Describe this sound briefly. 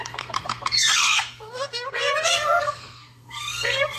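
Indian ringneck parakeets squawking and chattering in harsh, rapid bursts.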